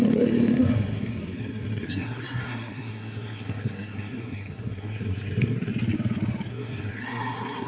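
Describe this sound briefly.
Small motorcycle engine revving hard and unevenly as the bike labours through deep mud, its pitch rising and falling.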